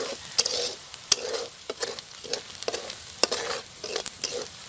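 Chopped onions sizzling in hot oil in a kadai while a metal spatula stirs them, scraping and clicking against the pan in regular strokes about twice a second.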